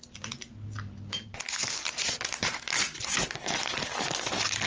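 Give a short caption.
Close-miked crinkling and tearing of plastic and paper packaging.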